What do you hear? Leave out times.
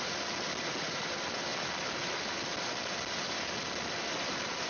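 Helicopter engine and rotor noise heard from aboard a helicopter in flight: a steady, even rush with a faint constant whine.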